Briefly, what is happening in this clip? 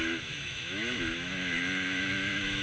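KTM 250 SX-F four-stroke single-cylinder motocross engine at full riding pace, its pitch climbing and dropping over and over as the throttle is opened, gears are changed and the throttle is closed for corners, with a few short lulls where it backs off.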